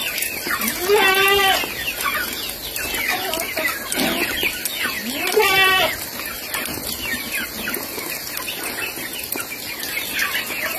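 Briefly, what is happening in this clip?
A flock of chickens clucking and calling.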